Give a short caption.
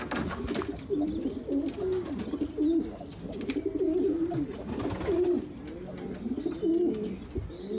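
Racing pigeons cooing over and over, a string of low calls that rise and fall, with a few sharp clicks and some faint high chirps from a smaller bird.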